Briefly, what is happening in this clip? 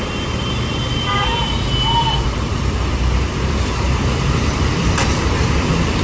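Road traffic with a heavy diesel coach engine rumbling low as the coach pulls away, the rumble building steadily louder.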